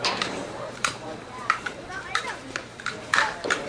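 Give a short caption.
Indistinct voices of softball players and spectators calling out and chattering across the field, with scattered sharp clicks and knocks throughout.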